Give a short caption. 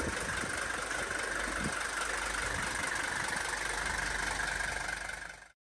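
Mercedes-Benz 300TD's five-cylinder diesel engine idling steadily with a diesel knock.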